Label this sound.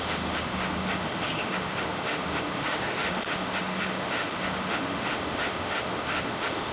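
dog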